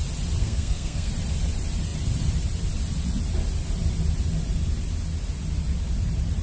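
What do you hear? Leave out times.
Steady loud rushing noise of rain and waterfalls streaming down a rock cutting, over a low rumble from the moving train.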